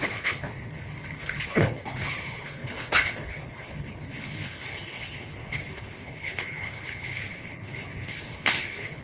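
Unboxing handling noise: a cardboard box being handled and slid open, then clear plastic wrap crinkling and rustling as it is pulled off a small part, with a couple of sharp crackles, one a little past two and a half seconds in and the loudest near the end.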